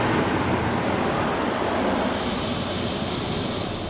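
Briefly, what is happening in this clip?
Spot-free rinse water from a PDQ LaserWash 360 Plus touchless car wash spraying onto the car, heard from inside the cabin as a steady rushing hiss.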